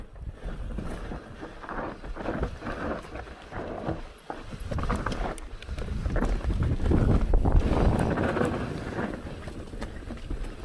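Rocky Mountain Altitude mountain bike descending rocky, rooty singletrack: tyres crunching over dirt and rock, and the bike clattering over the bumps, with wind on the microphone. Loudest and roughest about six and a half to eight and a half seconds in.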